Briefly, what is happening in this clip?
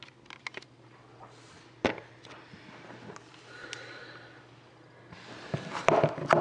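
A sealed, shrink-wrapped trading-card box being handled.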